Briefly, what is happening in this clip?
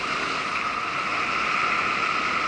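Motorcycle riding at speed.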